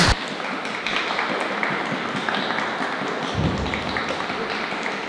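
A brief loud rush of noise, then faint, scattered applause from a small audience at the end of a talk.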